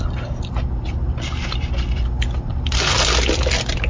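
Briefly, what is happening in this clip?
Close-up chewing of a soft, chewy Subway white chocolate macadamia cookie, with many small sharp mouth clicks.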